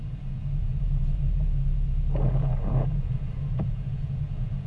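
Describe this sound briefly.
Steady low rumble of a car's engine and tyres on a wet road, heard from inside the cabin.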